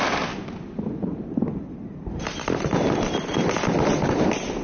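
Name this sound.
fireworks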